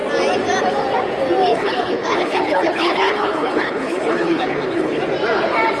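Crowd chatter: many voices talking at once at a steady level, no single voice standing out.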